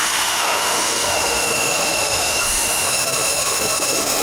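24-volt electric ice auger starting suddenly and drilling steadily through thick lake ice: a steady motor whine over a noisy grinding hiss.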